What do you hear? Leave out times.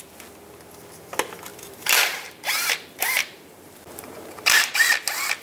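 Cordless electric ratchet running in a series of short bursts, each a quick whir with a click, as it backs out the bolts on a transmission oil pan.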